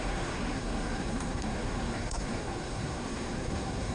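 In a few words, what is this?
computer keyboard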